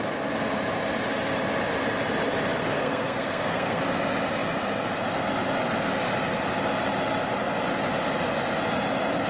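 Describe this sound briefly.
John Deere S780 combine on tracks running while harvesting corn with a 12-row Geringhoff corn head.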